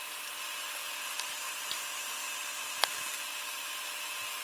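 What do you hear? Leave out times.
Steady hiss of a bench fan running, with a few small clicks of metal tools against the wiring during soldering.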